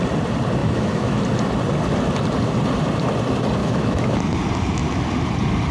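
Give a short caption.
Mountain stream rushing over boulders in a small cascade into a shallow pool: a steady rush of water.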